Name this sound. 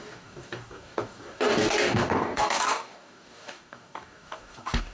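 metal parts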